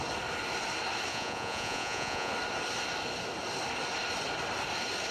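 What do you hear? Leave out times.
F-35 Lightning II's F135 turbofan jet engine running steadily: an even rushing noise with a constant high whine over it, neither rising nor falling.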